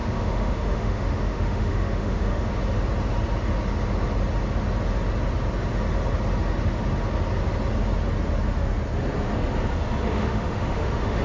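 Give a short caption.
Semi-truck's diesel engine running steadily, heard from inside the cab as the truck moves slowly up to a booth.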